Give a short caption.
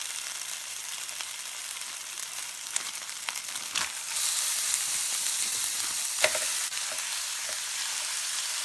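Ground beef and pork chorizo sizzling steadily as they fry in a pan, with a few sharp knocks.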